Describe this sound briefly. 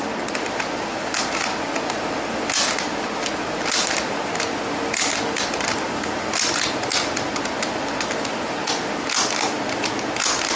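A stickerless QiYi MoFangGe Master Pyraminx plastic puzzle being turned by hand.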